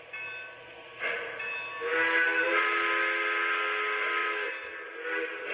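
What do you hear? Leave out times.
Lionel Legacy onboard sound system of an O scale Pennsylvania Railroad T1 Duplex model steam locomotive running: a few separate steam chuffs.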